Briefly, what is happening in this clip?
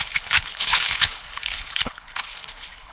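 A folding knife cutting and prying dead bark off a rotted root, the bark tearing away in short, irregular crackles and snaps.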